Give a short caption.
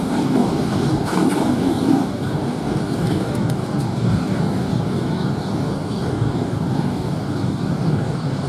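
A passenger train hauled by a CC 201 diesel locomotive rolls past with a steady rumble and clatter of coach wheels on the rails.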